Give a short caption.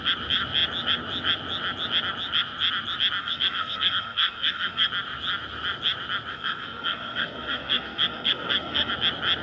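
Loud breeding chorus of many frogs in a flooded rice paddy: males calling in dense, rapid pulsing croaks that overlap into a continuous din.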